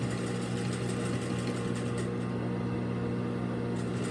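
Juki DDL-8700 industrial lockstitch sewing machine, its 3,600 rpm clutch motor humming steadily while the machine stitches fabric.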